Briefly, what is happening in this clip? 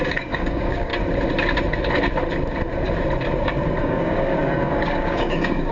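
Rally car engine running hard, heard from inside the stripped, roll-caged cabin. Its pitch rises and falls as it revs, with several brief dips in level.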